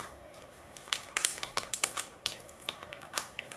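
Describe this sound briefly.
Crinkling plastic packaging as a small toy-block kit bag is opened and its inner bag of plastic pieces handled, in a long busy stretch of rustling and crackling.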